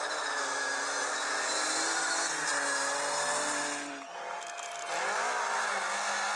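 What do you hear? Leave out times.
Rally cars, among them BMW 3 Series, passing one after another at full throttle on a loose gravel stage.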